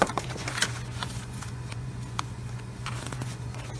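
Light handling noises from a cardboard number board: a few soft clicks and taps near the start, then faint scattered ticks as it is moved and laid on the carpet, over a steady low hum.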